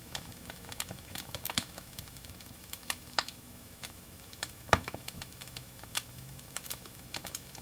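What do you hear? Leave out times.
First-generation Apple Pencil tip tapping and scraping on an iPad Pro's glass screen during sketching, in faint, irregular clicks.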